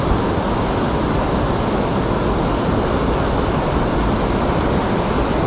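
Steady rushing of river water pouring over a weir, an even, unbroken wash of noise.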